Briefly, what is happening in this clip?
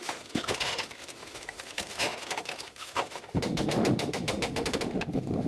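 Rapid rattling runs of sharp knocks from hand tools striking wood, in three bursts.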